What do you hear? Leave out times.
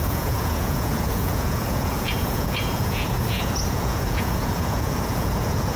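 Forest ambience.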